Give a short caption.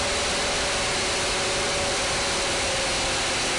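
Minneapolis-Moline UB Special pulling tractor engine running hard and steady at high speed, loaded by a PTO dynamometer, very loud.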